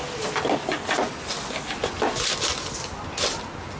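A cardboard gift box being opened and its contents handled: a scatter of short clicks, taps and rustles as the lid and packaged products are moved about.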